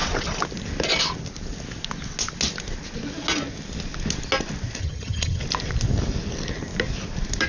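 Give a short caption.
Wooden spoon stirring porridge in a metal pan, with irregular knocks and scrapes of the spoon against the pan.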